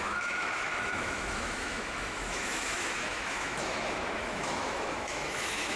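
Ice hockey rink sound during play: skates scraping on the ice under a steady hall noise, with a few sharp clacks of sticks and puck and faint voices.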